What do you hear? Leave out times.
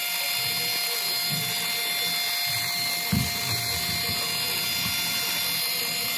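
Two small DC motors whirring steadily as they spin the popsicle-stick rotors of a plastic-bottle model Chinook helicopter.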